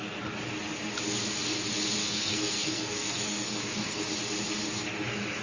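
A steady high hiss starts about a second in and cuts off about a second before the end, over a faint steady low hum.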